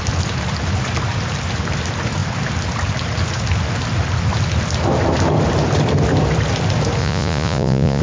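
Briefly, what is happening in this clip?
Steady rain falling, with low rumbles of thunder rolling in.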